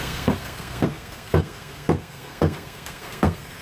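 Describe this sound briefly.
A steady hiss.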